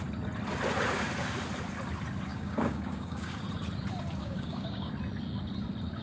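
Low, steady rumble of wind on the microphone over river water lapping at the bank, with one sharp click about two and a half seconds in.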